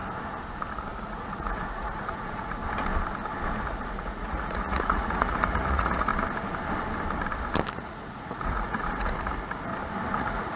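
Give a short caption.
Mountain bike rolling down a rough dirt and gravel singletrack, picked up by an SJCAM SJ4000 action camera riding along: a steady muffled rumble of tyres and rattling bike with wind over the camera.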